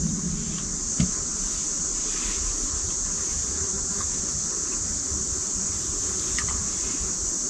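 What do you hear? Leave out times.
Steady, high-pitched insect chorus droning evenly throughout.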